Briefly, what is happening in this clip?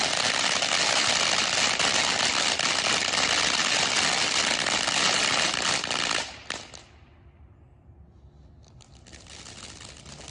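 Toon Town 500 g firework fountain by Smoking Alien spraying sparks with a loud steady hiss.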